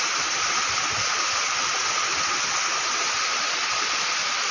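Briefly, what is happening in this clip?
Steady outdoor background hiss, like running water.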